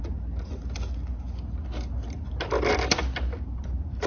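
Fingers handling a plastic toy school bus and a paper-backed sticker: small scattered clicks and taps, with a short rustle of the sticker and a sharp click about three seconds in.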